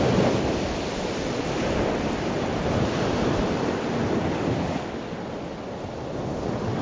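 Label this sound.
ocean waves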